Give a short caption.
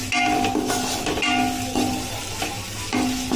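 A wooden spatula stirs sliced onions, green chillies and curry leaves frying with soy sauce and vinegar in a non-stick pan.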